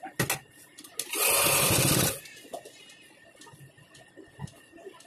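Sewing machine stitching in short runs: one run stops just as it begins, a couple of sharp clicks follow, then a second run of about a second, and after it only faint ticks and rustles of the fabric being handled.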